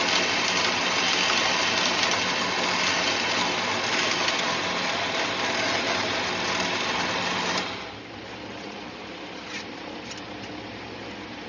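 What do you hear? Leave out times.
Motorised coil-winding machine spinning a transformer bobbin, winding enamelled copper wire onto it.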